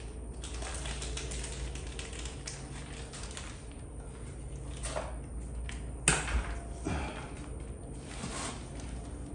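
Light handling noises as the sharpener's new wheels and spacers are picked up and fitted: a few scattered clicks and knocks, the sharpest about six seconds in, over a low steady hum.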